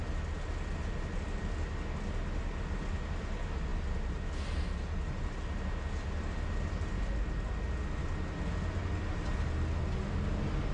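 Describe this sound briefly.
City transit bus engine rumbling steadily, heard from inside the passenger cabin.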